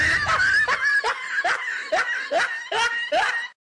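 Laughter dropped in after a joke: a run of short rising "ha" bursts, about two a second, that starts abruptly and cuts off suddenly near the end.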